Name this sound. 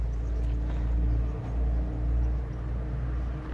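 rooster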